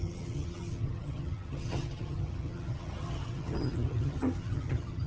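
Steady low droning hum, with a brief squeak about four seconds in.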